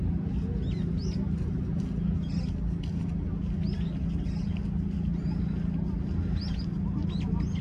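Brown-eared bulbul giving a scattered series of short, high squeaky calls, each a quick rising or falling sweep, made with its beak shut. Under them runs a steady low mechanical hum, louder than the calls.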